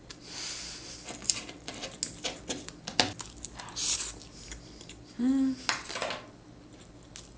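Close-miked eating of a steamed swimming crab (kkotge): sucking and slurping meat and roe from the split crab body, with sharp crackles and clicks of cracking shell. A short hummed 'mm' about five seconds in.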